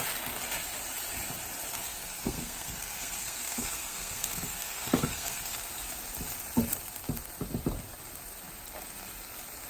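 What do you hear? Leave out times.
Ground turkey, bell peppers and onions sizzling in a hot nonstick skillet while a silicone spatula stirs and breaks up the meat.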